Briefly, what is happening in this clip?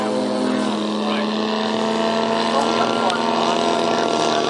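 Radio-controlled aerobatic model airplane's motor and propeller running, the pitch rising and falling again and again as the throttle is worked through 3D manoeuvres.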